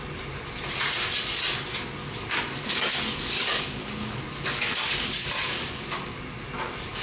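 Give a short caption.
Playing cards being handled and set into place on a house of cards.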